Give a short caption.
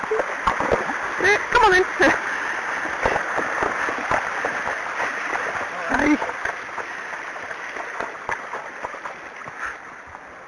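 A horse wading through a shallow stream ford, hooves splashing in the water, with the rush of the stream building as it crosses and fading as it climbs out. Several short, loud, wavering cries cut in over it.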